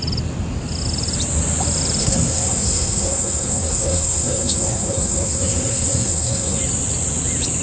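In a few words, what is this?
insects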